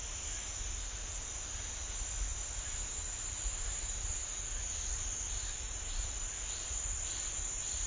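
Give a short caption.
Cicadas singing in a dense, unbroken chorus: a loud, high, steady buzz.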